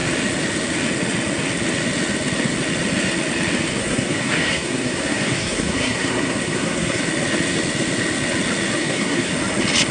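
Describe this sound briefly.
TIG welding arc hissing steadily during a fusion pass over a weld on a steering column tube, over a steady low hum.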